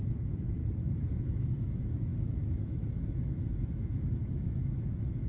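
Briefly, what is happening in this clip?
Steady low rumble inside a jet airliner's cabin beside the wing as it taxis on the ground: engines at low taxi power and the rolling of the airframe, with no spool-up for take-off.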